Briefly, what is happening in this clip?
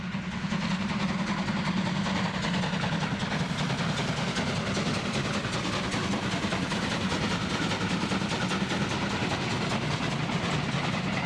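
DB Class 52 2-10-0 steam locomotive climbing a gradient under heavy load with a passenger train.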